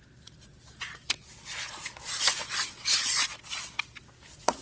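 Paperback picture book handled and its cover opened: a few light taps, then paper rustling and scraping as the cover is turned back.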